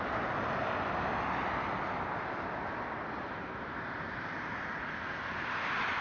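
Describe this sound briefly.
Airbus A320-family jet airliner on final approach, flaring to land.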